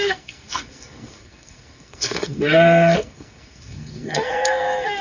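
Sheep bleating three times: a short call at the start, a louder one about two and a half seconds in, and a longer one near the end.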